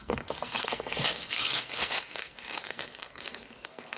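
Plastic packet of sprinkles crinkling as it is handled and opened, a run of irregular crackles with a louder burst about one and a half seconds in.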